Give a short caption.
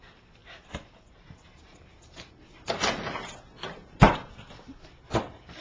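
A dog playing with a basketball: a handful of sharp knocks and thumps.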